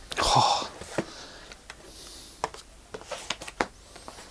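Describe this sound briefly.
Padded fabric wing bags being handled on a cutting mat: rubbing and rustling of fabric.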